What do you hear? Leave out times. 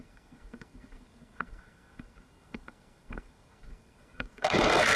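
Scattered light clicks and scuffs of footsteps over rubble and cracked concrete, heard through a body-worn camera, over a faint steady high hum.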